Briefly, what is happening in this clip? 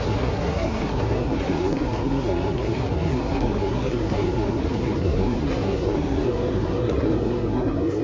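Onboard sound of a small drag-racing motorbike engine held at high revs down a straight, its pitch creeping slowly upward, with heavy wind rush on the microphone.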